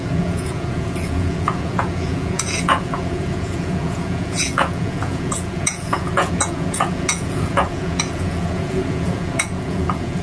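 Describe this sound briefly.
A metal fork stirring a thick mix of corn kernels and cornstarch in a ceramic bowl, clinking and scraping against the bowl in irregular small taps. This is the starch being worked into the corn before the egg goes in.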